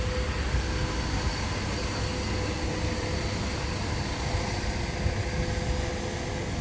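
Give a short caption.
Machinery of a 57-metre motor superyacht running as it manoeuvres to dock.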